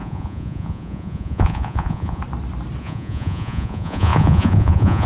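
Soft thumps and scuffling of a kitten playing with a ball on carpet, with a single knock about one and a half seconds in and a louder flurry of thumps near the end.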